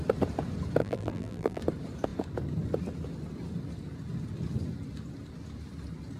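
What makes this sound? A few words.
knocking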